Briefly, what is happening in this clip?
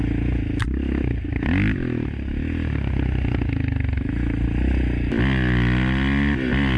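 Yamaha Raptor 700's single-cylinder engine running loud through an Alba Racing full exhaust system with ECU tune.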